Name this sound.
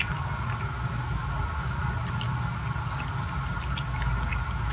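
cat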